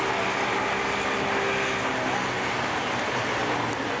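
Traffic on a flooded street: motorbike and scooter engines running with a steady hum as they ride through the water, over a steady hiss of water and rain.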